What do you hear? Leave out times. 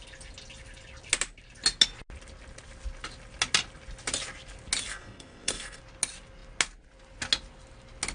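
Food sizzling loudly in a hot steel wok as tofu cubes go in over shrimp and vegetables.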